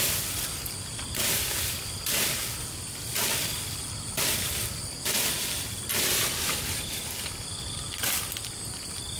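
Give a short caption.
Steady insect chirring.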